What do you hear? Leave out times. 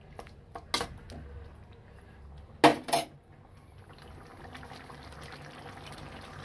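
A steel spoon stirs thick chicken gravy in a metal pot: repeated clinks and scrapes against the pan with a wet, liquid churning.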